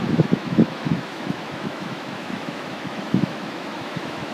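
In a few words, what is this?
wind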